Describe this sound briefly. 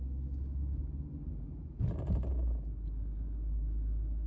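Car driving along town streets, heard from inside the cabin.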